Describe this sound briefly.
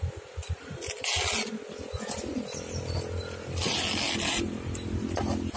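A metal slotted spoon scraping through pieces of dry-fried pork in a metal pan, in a few short scrapes.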